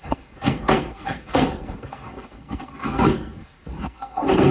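Scissors cutting through packing tape on a cardboard shipping box, with the box scraping and rustling under the hands. A handful of short, uneven scrapes; the longest and loudest comes near the end.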